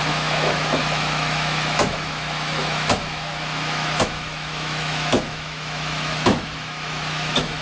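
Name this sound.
hammer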